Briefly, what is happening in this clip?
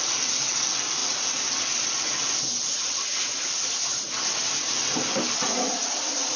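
Bathtub tap running steadily as a soapy dog is washed and rinsed in the tub.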